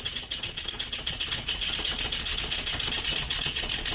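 Wind-up chomping toy's clockwork running down: rapid, even clicking at about ten clicks a second that stops suddenly near the end as the spring unwinds.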